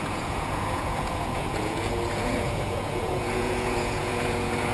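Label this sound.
RC car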